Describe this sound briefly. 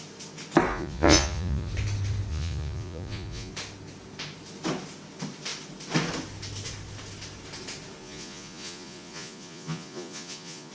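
Dishes and metal cutlery clinking and clattering at a kitchen sink.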